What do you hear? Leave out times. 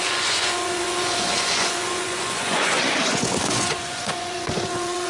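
A steady mechanical hum runs throughout, with a snowboard scraping over snow.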